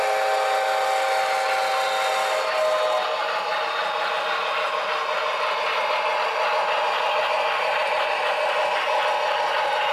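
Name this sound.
model train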